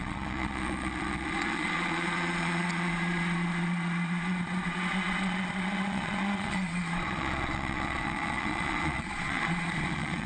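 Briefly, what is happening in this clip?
Race car at speed, heard from a camera mounted at the rear suspension: steady engine, tyre and wind noise.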